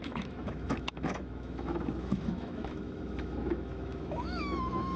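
Boat engine idling with a steady low hum, with scattered knocks and footsteps on the boarding ramp. Near the end a high tone rises briefly and then holds.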